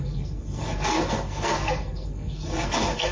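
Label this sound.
knife chopping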